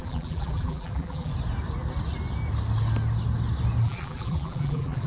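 Outdoor ambience: a steady low rumble with a few faint bird chirps.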